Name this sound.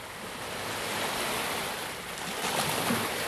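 ocean waves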